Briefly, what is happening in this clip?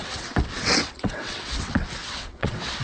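Hiking boots climbing wooden trail stairs: irregular knocks and thuds of footfalls on the timber treads.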